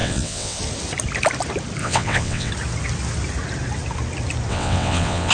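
Waterproof boots stepping through shallow creek water and wet mud, with a few short splashes and one sharper knock near the end, over a low steady outdoor rumble.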